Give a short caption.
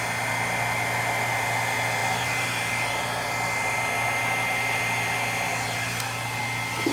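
Small handheld hair dryer running steadily, blowing fluid acrylic paint across a canvas: a steady rush of air with a thin high whine from the motor.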